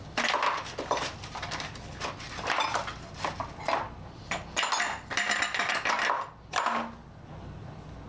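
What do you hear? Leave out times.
Small vinegar-soaked metal saw-handle parts tipped out of a PVC soaking tube into a plastic tray, clattering and knocking in a string of irregular bursts. A steady low hum runs underneath.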